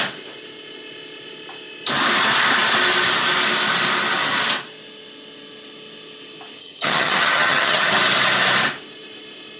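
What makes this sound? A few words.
lift actuator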